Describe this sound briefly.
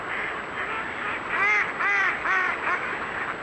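A large flock of ducks calling together in a continuous chatter of quacks.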